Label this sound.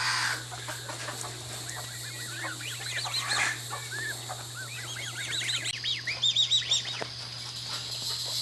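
swan cygnets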